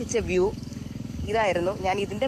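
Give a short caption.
A woman talking in short phrases, which the recogniser did not write down, over a steady low engine-like drone.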